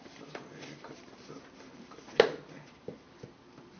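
Eating and food-handling noises at a table: scattered light clicks and taps of utensils and foil takeout trays, with one sharp knock a little over two seconds in.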